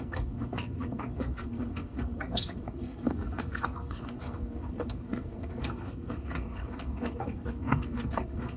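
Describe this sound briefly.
Eating sounds: chewing and small wet mouth clicks.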